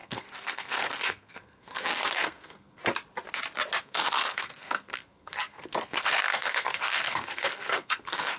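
Inflated latex modelling balloons rubbing against each other and against the hands as they are squeezed and worked, in irregular crinkly bursts with short pauses between them.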